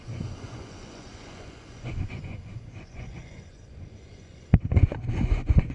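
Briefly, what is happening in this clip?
Ocean surf washing on a beach.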